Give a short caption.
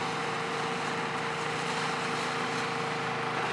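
Hitachi ZX 470-3 high-reach demolition excavator's diesel engine running steadily under hydraulic load, with a constant whine from its hydraulics.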